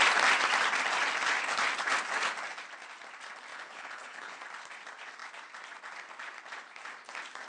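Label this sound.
applause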